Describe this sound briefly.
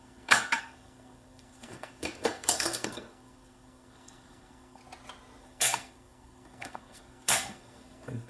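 Scattered sharp clicks and taps of small hand tools on a circuit board and workbench while a capacitor is soldered in and its leads are snipped.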